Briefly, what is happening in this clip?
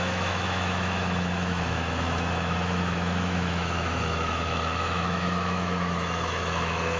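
Kubota M6040 tractor's four-cylinder diesel engine running steadily under working load, its pitch wavering slightly.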